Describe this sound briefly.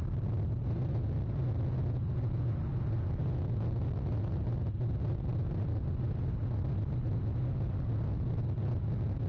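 Steady, even low rumbling noise with no distinct calls or events in it, as picked up by an outdoor webcam microphone.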